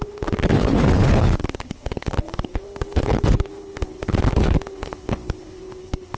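Hiss and hum from an analog FPV video link: a steady low tone, broken three times by loud bursts of static and by many sharp crackles in between, typical of the radio signal breaking up.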